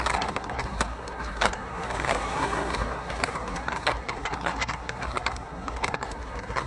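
Wind rushing over a bicycle-mounted action camera while riding, with frequent small clicks and rattles from the road. A small box truck overtakes, its engine and tyre noise swelling and fading about two seconds in.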